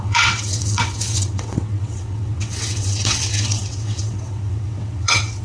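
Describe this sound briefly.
Metal wire potato masher pressing through boiled potatoes in a glass dish, knocking and clinking against the glass at irregular intervals, with soft mashing noise in between.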